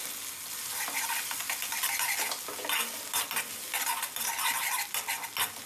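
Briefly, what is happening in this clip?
Coarsely pounded chillies and garlic sizzling in hot oil in a wok while a spatula stirs and scrapes them, with frequent clicks against the pan: the aromatics are being fried until fragrant.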